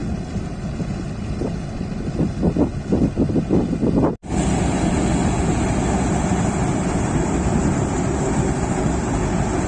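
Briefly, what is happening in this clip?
Mahindra Balkar tractor-mounted combine harvester running steadily under load while threshing rice, engine and threshing machinery together.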